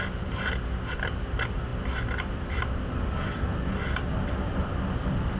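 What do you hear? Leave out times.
X-Acto knife blade scraping the seam line off a wet, soft-fired porcelain greenware doll head.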